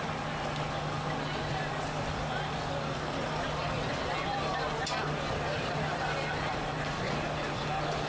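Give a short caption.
Indistinct chatter of spectators' voices, with no clear words, over a steady low hum.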